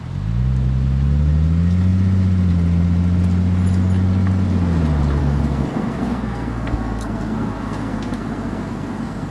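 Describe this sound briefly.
2006 Lexus IS250's V6 heard at the tailpipe through a Greddy SE cat-back exhaust while driving.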